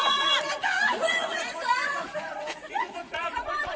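Indistinct chatter of several voices talking at once.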